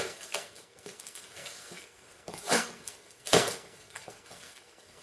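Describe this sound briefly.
A cardboard box being torn open by hand: packing tape ripping along the seam and cardboard flaps tearing back.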